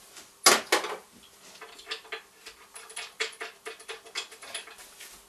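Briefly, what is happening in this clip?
Irregular clinks, knocks and rattles of metal hardware being handled: bolts, washers and frame parts of a motor-tow's seat mount being fitted, with a few louder knocks now and then.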